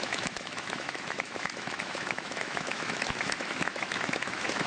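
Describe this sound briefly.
A crowd applauding.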